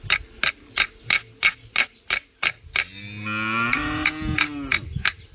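A large machete-style knife chopping at a wooden stick held on a rock, in even strokes about three a second. From about three seconds in, a cow or ox lows once for about two seconds over the chopping.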